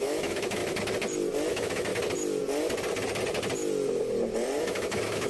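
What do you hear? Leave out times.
Turbocharged engine of a modified BMW E30 revved hard again and again.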